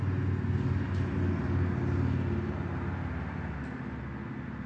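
A motor running steadily with a low hum, fading slowly over the last couple of seconds.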